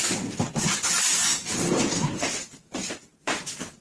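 Dishes and utensils clattering, with a run of short, sharp knocks of plates and cutlery in the second half.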